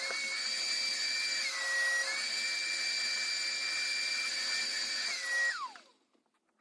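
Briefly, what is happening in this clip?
A high-speed electric motor switches on and rises quickly to a steady high whine.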